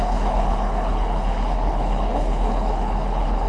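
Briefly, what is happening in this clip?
A steady engine drone with a deep hum, holding the same pitch and level throughout.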